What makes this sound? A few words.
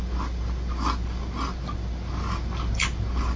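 chewing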